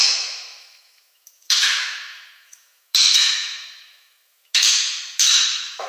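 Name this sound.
hand percussion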